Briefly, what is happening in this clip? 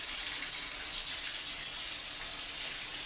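Water running steadily from a bathroom tap, an unbroken rushing that does not change.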